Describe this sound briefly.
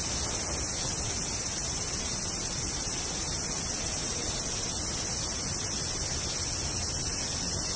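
Kaempfer cicada (niiniizemi, Platypleura kaempferi) singing: a continuous, high-pitched buzzing drone that holds steady without a break.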